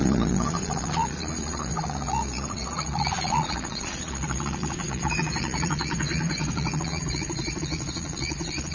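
White-breasted waterhen calling, a fast pulsing croak, over a steady high insect whine, with a sharp knock right at the start.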